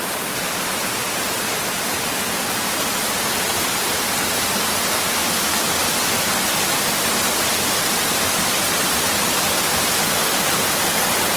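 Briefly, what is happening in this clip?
Steady rush of a mountain stream's water.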